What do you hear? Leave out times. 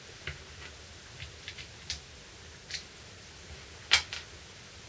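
Scattered light clicks and taps of hands handling and closing up the plastic housing of a Bosch multi-tool.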